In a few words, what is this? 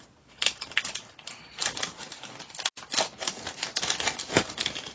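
plastic bag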